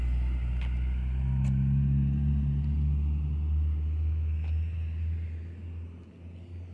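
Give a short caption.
Acura TSX with a Yonaka catback exhaust and PLM header driving past and away at low, steady revs, its exhaust giving a low drone.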